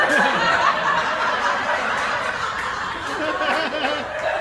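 Audience laughter: many people laughing at once, swelling up just at the start and carrying on.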